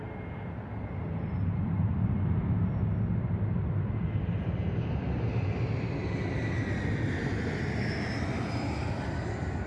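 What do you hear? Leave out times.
China Southern jet airliner passing low overhead on landing approach.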